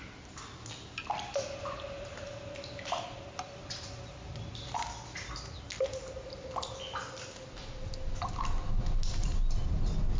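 Water dripping: single drops land one by one with short plinks, roughly one a second, some leaving a brief ringing note. A low rumble builds up over the last few seconds.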